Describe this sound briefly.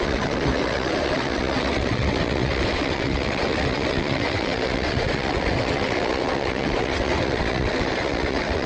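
Steady wash of sea surf breaking on the shore, mixed with wind rumbling on the microphone.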